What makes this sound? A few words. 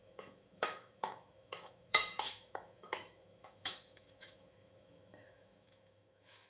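spoon and bowl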